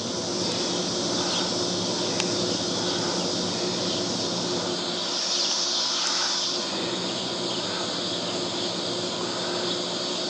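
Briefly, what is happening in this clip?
Outdoor ambience.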